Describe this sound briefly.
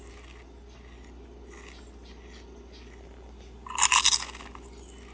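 A child chewing a mouthful of chocolate.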